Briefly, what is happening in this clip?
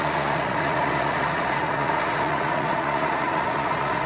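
Volkswagen Scirocco R's turbocharged four-cylinder engine running steadily while driving.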